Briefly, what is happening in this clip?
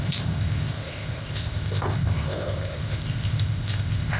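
Metal spoon clinking against a ceramic plate and bowl while rice is scooped and eaten: scattered light clicks.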